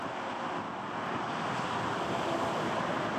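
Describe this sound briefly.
Airbus A330-941's Rolls-Royce Trent 7000 turbofans at take-off thrust, a steady roar through the take-off roll and lift-off, mixed with wind on the microphone.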